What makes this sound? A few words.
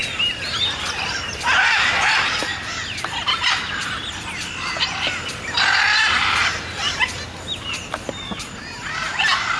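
parrot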